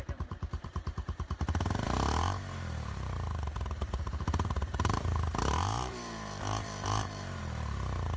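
Bajaj Pulsar 150 UG5's single-cylinder engine heard at the exhaust, which is fitted with an aftermarket R15-style silencer end cap. It idles with a fast, even pulse, is revved up and let fall back several times from about two seconds in, then settles back to idle near the end.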